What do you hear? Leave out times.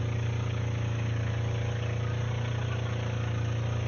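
Inboard engine of a Philippine outrigger boat (bangka) running steadily with a low, even drone, a steady hiss over it.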